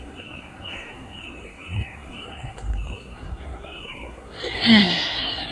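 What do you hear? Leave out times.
Woodland birdsong: several birds calling and singing.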